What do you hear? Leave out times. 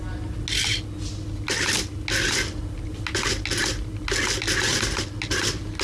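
Eight-wheeled remote-control toy robot dog driving and turning on a tile floor: rapid clicking and rattling from its small motors and wheels.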